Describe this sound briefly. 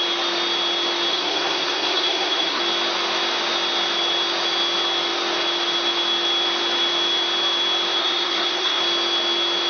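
Kärcher wet-and-dry shop vacuum running steadily on the saw's dust extraction, with a steady motor whine and hum.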